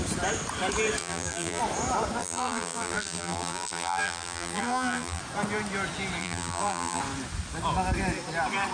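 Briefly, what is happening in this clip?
Voices of several volleyball players calling out and chatting across the sand, not close to the microphone, with a few short sharp knocks like hands hitting the ball.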